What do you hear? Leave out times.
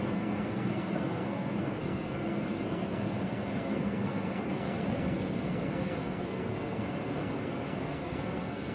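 Roll forming machine for pallet racking profiles running, a steady mechanical noise with a low hum.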